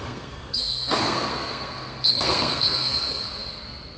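Badminton racket strokes on a shuttlecock in an echoing hall: about five sharp hits within two seconds, the loudest near the middle, with a high squeak running underneath them.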